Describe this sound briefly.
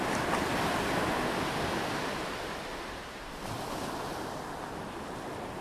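Ocean surf.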